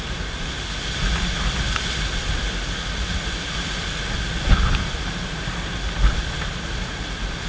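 Rain and gusty wind ahead of a hurricane: a steady hiss of rain, with wind gusts buffeting the microphone about four and a half seconds in and again a second and a half later.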